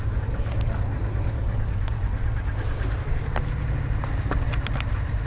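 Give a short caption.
A steady low rumble runs under the whole stretch, with a few faint, sharp clicks scattered through it.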